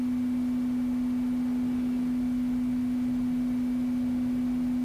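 A steady low hum at a single unchanging pitch, over faint hiss.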